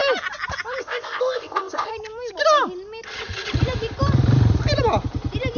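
A small motorcycle engine starts about three seconds in, with a short burst of noise, then settles into a fast, even idle.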